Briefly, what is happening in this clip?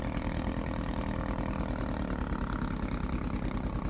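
Small wooden boat's engine running steadily as the boat cruises, with a fast, even beat.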